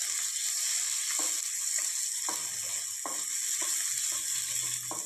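Chopped onion, green chilli and tomato sizzling in hot oil in a steel kadhai, stirred with a wooden spatula that knocks and scrapes against the pan about once a second.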